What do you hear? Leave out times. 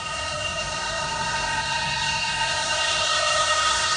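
Electric axial fan of a model airboat whining steadily at a constant pitch.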